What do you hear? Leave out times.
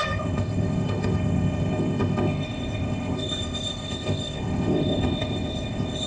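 A miniature ride-on railway's locomotive sounds its horn.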